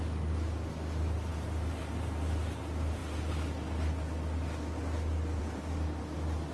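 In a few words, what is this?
boat engine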